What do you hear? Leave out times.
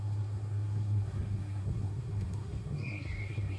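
Steady low outdoor rumble.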